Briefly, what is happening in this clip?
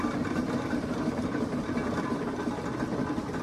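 John Fowler steam traction engine driving along, a loud, continuous rattling clatter of its motion and gearing.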